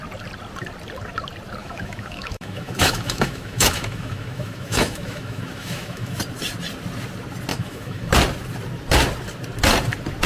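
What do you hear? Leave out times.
Irregular sharp knocks and clicks over a faint hiss.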